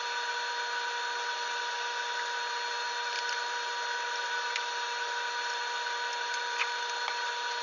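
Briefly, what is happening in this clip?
Steady whine of running shop machinery, a motor holding one pitch with several overtones over a hiss.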